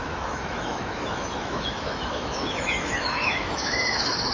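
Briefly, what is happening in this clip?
High-pitched bird calls over a steady hiss.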